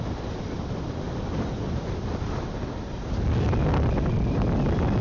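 Loud wind buffeting the microphone as it rides on the roof of a moving truck, a dense rushing rumble that swells about three seconds in.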